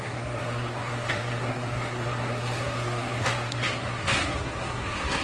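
A steady low hum, like a running fan or air handler, with a few faint scattered knocks and taps.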